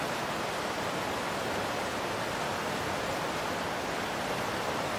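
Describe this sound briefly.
Steady, unbroken rush of water like a river in flood, an even noise that does not change at all across the whole stretch.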